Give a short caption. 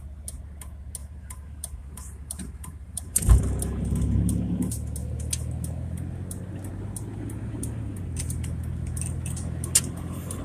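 Car engine idling low with a turn-signal relay ticking evenly and fast while the vehicle waits at a red light.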